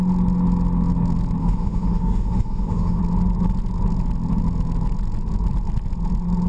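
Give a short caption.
Motorcycle engine running steadily at cruising revs through corners, with wind rumble on the microphone.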